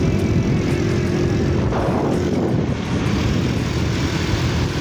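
Motorcycle running at steady cruising speed, with a continuous engine drone and road noise heard from the rider's seat. A faint steady hum in the mix fades out about two and a half seconds in.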